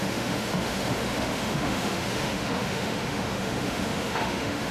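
Steady hiss of vegetables frying in a pan on the stove, with a couple of light clicks about a second in and near the end.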